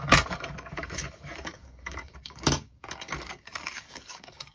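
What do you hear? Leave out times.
Cardstock and a metal cutting die being handled and cranked through a hand-cranked die-cutting machine.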